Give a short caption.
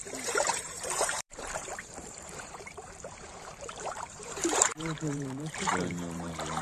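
Small lake waves lapping and splashing against a stony shoreline, in a run of short wet splashes.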